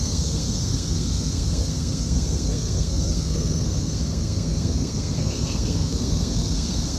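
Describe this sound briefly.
Dense chorus of Brood XIII 17-year periodical cicadas: a steady, high-pitched drone that never breaks, over a low rumble.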